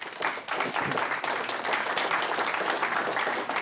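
Audience applauding, building up over the first second and then steady.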